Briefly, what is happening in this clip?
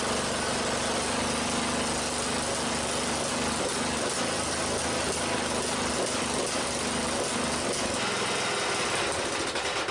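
Briggs & Stratton 6.5 hp single-cylinder engine on a tiller being pull-started.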